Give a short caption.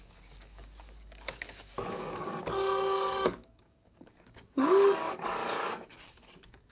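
Cricut Joy cutting machine's motors drawing in a sheet of Smart Vinyl.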